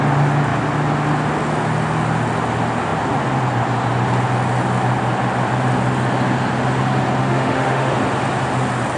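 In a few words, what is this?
car fire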